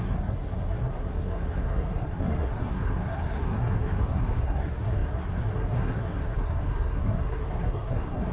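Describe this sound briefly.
Car driving along a dirt road: a steady low rumble of tyres and wind on the microphone.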